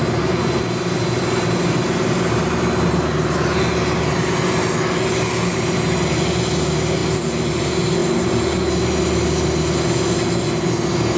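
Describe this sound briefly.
Steady machinery drone from running rooftop HVAC equipment.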